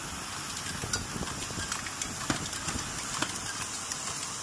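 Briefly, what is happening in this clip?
Automatic aluminum electrolytic capacitor assembly machine running: a dense, irregular clatter of small clicks and taps over a steady mechanical hiss.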